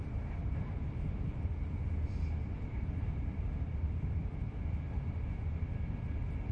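Steady low rumble of outdoor background noise, with a faint steady high tone above it.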